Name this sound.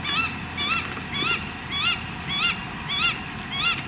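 animal call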